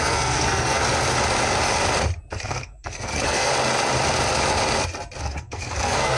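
Computer-guided longarm quilting machine stitching steadily through the quilt layers, with a low motor hum under the needle's rapid chatter. The sound drops out briefly twice, about two and five seconds in.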